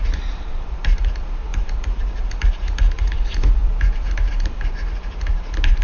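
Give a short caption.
Stylus tapping and scraping on a tablet screen during handwriting: a run of light, irregular clicks over a low steady hum.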